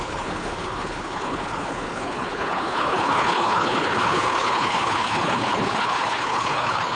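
International DT466E 7.6-litre inline-six diesel engine of a 2004 Blue Bird school bus idling steadily, growing somewhat louder about two and a half seconds in.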